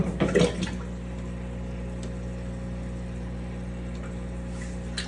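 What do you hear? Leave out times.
Aquarium equipment running with a steady low hum and a faint trickle of water.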